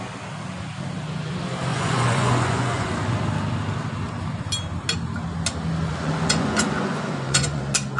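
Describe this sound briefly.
Metal clicks and taps as a Yamaha Mio Smile's CVT clutch shoe set, driven pulley and a wrench are handled and fitted together, over a steady rumble of road traffic.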